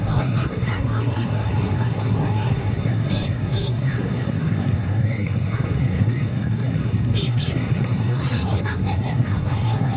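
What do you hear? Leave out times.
Motor scooter engine running steadily at low speed.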